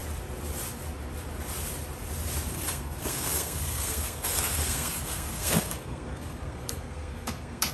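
Plastic bags and packaging rustling as they are handled, in swells of crinkling, with a soft knock about five and a half seconds in and a few light clicks near the end.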